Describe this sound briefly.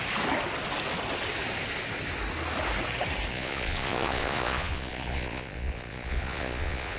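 Sea waves washing onto a shore.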